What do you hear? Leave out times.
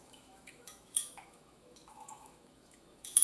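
Strawberry Ramune soda poured in slow spurts from its bottle into a glass mug over ice: gurgling and dripping, broken by a few sharp clinks of glass and ice.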